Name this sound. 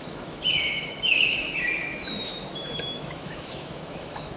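turkey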